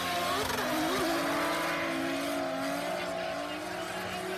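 Drift car engine held at high revs through a long slide, with tyre squeal and the roar of wheelspin. It is loudest about a second in, then slowly fades as the car moves away.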